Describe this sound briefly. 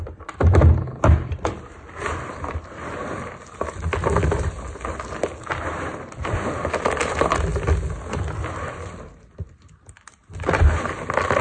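Dry tar soap being shaved with a blade, giving sparse crisp clicks and cracks as curls break off.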